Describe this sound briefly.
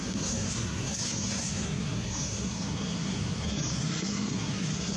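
Outdoor ambience.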